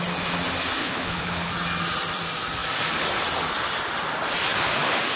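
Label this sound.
airplane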